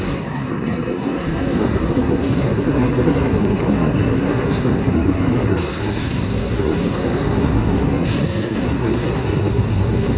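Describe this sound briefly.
CSX double-stack intermodal freight train's loaded well cars rolling past close by: a loud, steady noise of steel wheels running on the rails, with no pause.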